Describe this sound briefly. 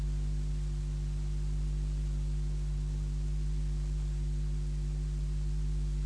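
Steady low electrical mains hum with its overtones, unchanging throughout.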